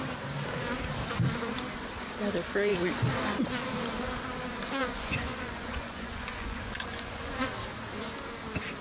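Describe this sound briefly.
Flies buzzing steadily around a carcass.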